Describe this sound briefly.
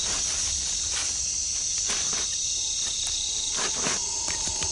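Steady high-pitched chorus of night insects in a rainforest, with a few scattered soft ticks over it.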